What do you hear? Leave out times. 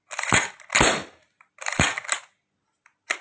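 Volcanic semi-automatic shotgun being cocked by hand: the bolt is pulled back and snaps forward, feeding a cartridge from the magazine into the chamber.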